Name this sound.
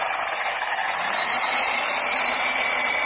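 chainsaw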